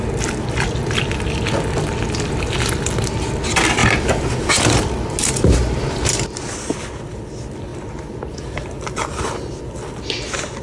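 Potting mix being handled in a plastic seed tray: scattered scrapes and knocks, the loudest a thump about five seconds in, over a steady hiss that eases about six seconds in.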